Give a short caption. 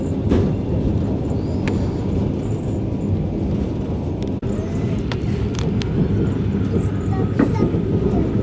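Rossiya passenger train running, heard from inside the carriage: a steady low rumble of wheels on the rails with a few faint clicks.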